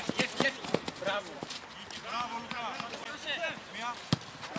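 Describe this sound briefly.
Men's voices calling out at a football match, with no clear words, and a few sharp knocks.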